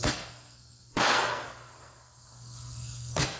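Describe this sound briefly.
Hand-held ten-ball roman candle firing.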